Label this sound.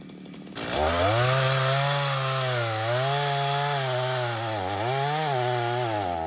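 chainsaw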